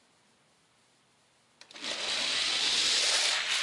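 Five Hot Wheels die-cast cars let go from a six-lane starting gate with a click about two seconds in. They roll down the orange plastic track as a loud rushing rattle for about two seconds, which cuts off suddenly near the end.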